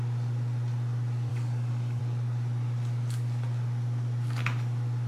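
A steady low hum, with a few faint clicks over it.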